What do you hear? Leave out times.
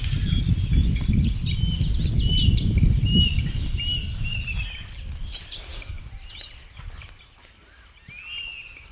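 Small birds chirping in runs of short repeated notes, over an outdoor background with scattered light clicks.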